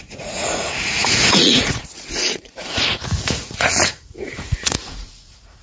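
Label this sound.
handling noise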